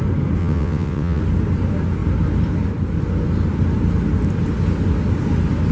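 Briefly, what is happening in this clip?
Twin six-cylinder Daihatsu marine diesel engines of a large river passenger launch running under way, a deep, steady, rhythmic throb.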